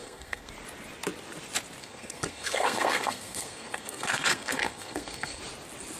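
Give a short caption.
Wet monofilament gill net being hauled up by hand out of lake water.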